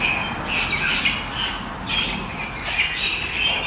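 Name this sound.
bird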